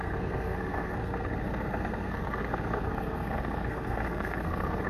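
Steady hum of a cup turner's small electric motor, slowly rotating the piece.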